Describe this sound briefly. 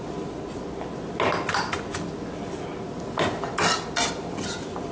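Chef's knife chopping fresh basil on a wooden cutting board: scattered, irregular knocks of the blade on the wood.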